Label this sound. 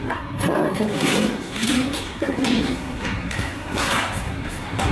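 hand tools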